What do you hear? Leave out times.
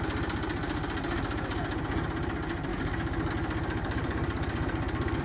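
TAFE 45DI tractor's diesel engine running steadily with a fast, even knock.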